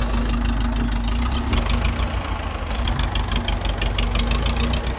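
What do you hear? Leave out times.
Engine running steadily with a fast, even knock, like a diesel tractor engine idling.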